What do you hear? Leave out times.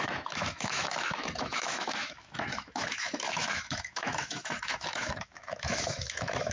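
Action-figure box being opened by hand: scattered taps and clicks.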